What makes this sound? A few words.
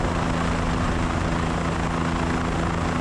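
helicopter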